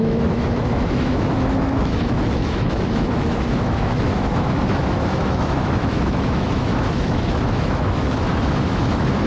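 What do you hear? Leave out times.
Yamaha R6 inline-four with an Akrapovič full exhaust pulling hard at highway speed. The engine note climbs slowly in pitch and is largely buried under heavy wind noise on the microphone.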